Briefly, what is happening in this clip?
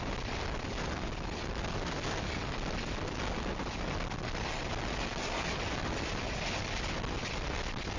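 Steady loud rush of a passenger train's coaches going past close alongside at speed, heard from the open door of a moving train, with heavy wind buffeting the microphone.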